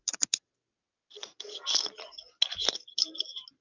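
Phone-line handling noise as a caller plugs headphones into his phone: a quick run of sharp clicks, then a couple of seconds of muffled rustling and scraping with faint whispery sounds.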